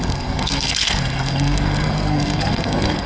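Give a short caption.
Quad bike (ATV) engine running as it drives through deep water.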